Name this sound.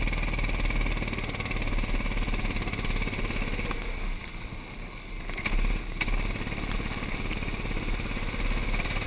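kart engine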